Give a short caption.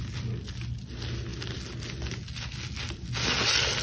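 Natural sponges squeezed and kneaded in thick, foamy Ajax scouring-powder paste, squelching with an irregular crackle of bursting bubbles.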